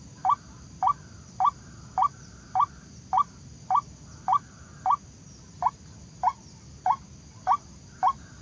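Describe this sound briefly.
White-breasted waterhen call.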